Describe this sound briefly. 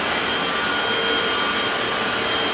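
Eureka SuctionSeal Pet upright vacuum cleaner running steadily on carpet in floor mode with its brush roll on. A steady rush of air carries a high, constant whine.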